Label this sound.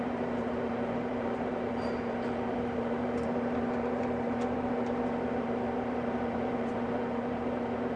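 machine hum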